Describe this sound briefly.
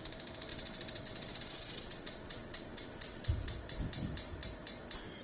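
General Radio Strobotac Type 1531 stroboscope ticking with each flash as it fires from an external signal, over a steady high whine.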